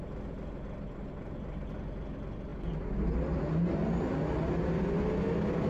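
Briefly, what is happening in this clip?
Scania L94UB bus's rear-mounted nine-litre five-cylinder diesel, heard from inside the cabin. The engine note falls as the bus slows.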